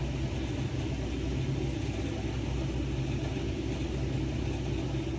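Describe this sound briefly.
1976 Hoover 620 top-loading washing machine running with a medium load, a steady motor-and-drive hum as the laundry moves in the tub.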